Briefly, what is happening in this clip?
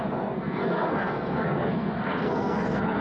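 Lockheed U-2 spy plane's jet engine passing low overhead.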